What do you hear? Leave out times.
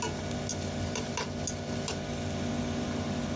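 Diced onions sizzling in oil in a pot as they are stirred to caramelize.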